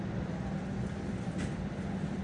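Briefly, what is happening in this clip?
Steady low hum and rumble inside a TTC streetcar, with a couple of faint clicks.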